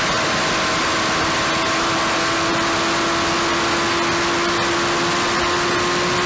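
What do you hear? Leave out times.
Inline-four engine of a Suzuki GSX-R sportbike running at high revs in sixth gear near 290 km/h.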